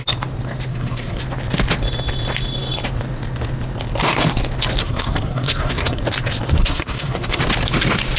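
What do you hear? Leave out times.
Close-miked eating by hand: chewing, wet mouth smacks and finger-sucking, with scattered sharp crackles and rustles, over a steady low hum.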